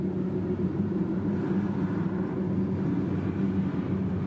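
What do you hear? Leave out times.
Freight train of tank cars rolling past at close range: a steady rumble of steel wheels on the rails with a constant low hum.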